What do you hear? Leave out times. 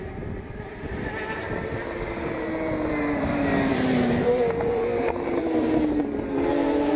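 Supersport and superbike racing motorcycles at high revs through a corner, several engines heard at once with their pitches sliding up and down as the riders shift and pass.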